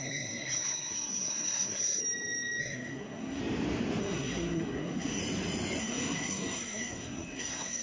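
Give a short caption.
CSX autorack freight cars rolling past close by: a steady rumble of steel wheels on rail, dipping briefly a couple of times.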